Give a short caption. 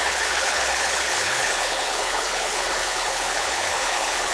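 Handheld hair dryer running on its low setting, blowing wet acrylic pour paint across a canvas to open up cells. A steady airflow hiss with a thin steady motor whine.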